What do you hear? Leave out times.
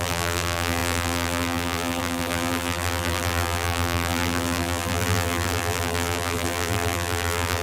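Steady rushing water, like a running stream, with a low sustained hum of a few held tones underneath whose pitches shift a few times.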